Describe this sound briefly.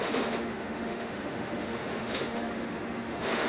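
A boat's engine running with a steady hum, with three or four short rushing noises over it.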